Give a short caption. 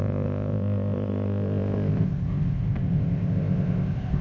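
Motor vehicle engine running under way.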